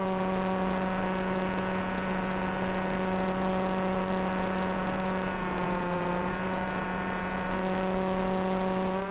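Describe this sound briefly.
Brushless electric motor and propeller of an FPV flying wing (Turnigy 2826-2200kv) buzzing at steady throttle.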